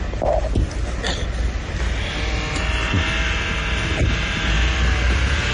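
A low, steady rumble with several sharp knocks. From about two seconds in, a car engine revs as the car drives through snow.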